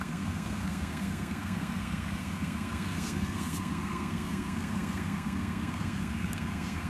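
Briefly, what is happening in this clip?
Claas Lexion 760 TT combine harvester running steadily as its unloading auger pours shelled maize into a trailer: a constant engine drone with a faint steady whine, and a couple of brief ticks.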